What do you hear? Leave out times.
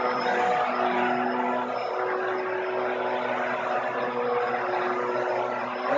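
A small RC hovercraft's electric lift-fan and thrust-propeller motors running, their tones stepping up and down in pitch as the throttle is changed.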